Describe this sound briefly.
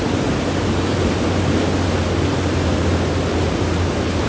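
Fast, high river running over whitewater rapids.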